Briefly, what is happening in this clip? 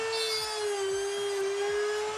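Table-mounted router running at full speed with a steady high whine.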